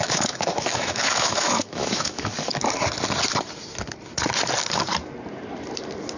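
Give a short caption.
Plastic shrink wrap being torn off boxes of baseball cards, and foil card packs crinkling as they are handled and stacked: a busy run of crinkles and rips with short pauses.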